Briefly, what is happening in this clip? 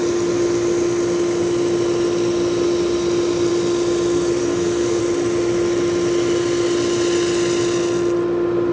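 SuperMax 19-38 combo brush/drum sander running with its wire-wheel brush head while a cedar board feeds through on the conveyor. A steady hum carries a hiss of wire bristles scouring the soft grain of the wood.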